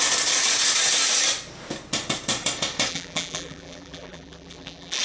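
Flour being sifted through a metal drum sieve, with a spoon scraping and tapping the mesh: a fast rasping ticking in two long spells, with scattered ticks between them.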